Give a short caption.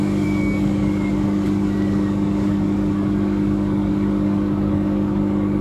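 Front-loading washing machine with its drum spinning: a steady motor hum with a whir over it.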